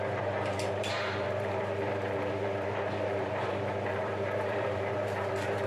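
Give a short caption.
Electric copper wire stripping machine running with a steady motor hum. A few brief swishes come through as a thin wire is fed into it.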